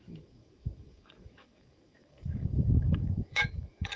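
Metal parts of a 14.5 mm anti-aircraft machine gun clicking and clanking as they are handled and fitted. The strikes come near the end, the last ones ringing briefly, after a low rumble.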